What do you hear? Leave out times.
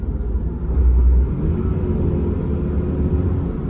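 Cummins ISCe 8.3-litre diesel of a Transbus ALX400 Trident double-decker bus with a ZF Ecomat automatic gearbox, heard from inside the bus as it drives along.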